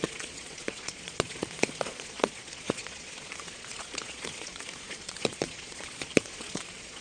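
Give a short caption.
Steady rain hiss with irregular individual drops striking a surface, some of them loud and close.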